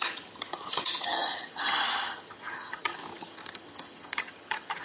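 Irregular light clicks and taps, with two short scraping sounds about one and two seconds in: a small plastic spreader stick scooping cheese dip from a plastic snack cup and spreading it on a cracker.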